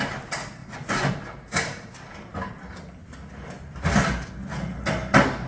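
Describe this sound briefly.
Hand pallet jack rolling a heavy crate over a concrete driveway.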